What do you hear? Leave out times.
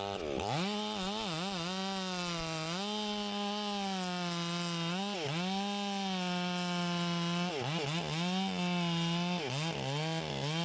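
Stihl MS 500i fuel-injected two-stroke chainsaw cutting into wood.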